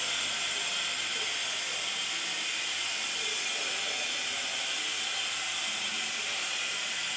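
A steady, even hiss with no distinct events, strongest in the upper range.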